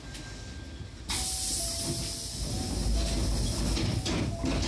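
Hankyu train's double sliding doors closing. A sudden hiss of air starts about a second in, then the door leaves slide shut and meet with a thud near the end.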